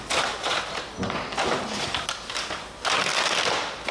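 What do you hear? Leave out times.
Stiff brown kraft paper crinkling and rustling in irregular bursts as kittens dash under and pounce on it, with a couple of dull thumps on a hardwood floor.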